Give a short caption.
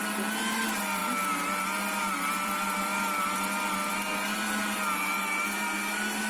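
New electric meat grinder running steadily as it grinds raw meat, its motor hum wavering and dipping slightly in pitch as the load changes.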